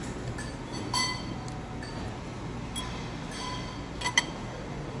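Metal fork and knife clinking against a plate and bowl while cutting food: a handful of light, ringing clinks, the loudest about a second in. A steady low hum runs underneath.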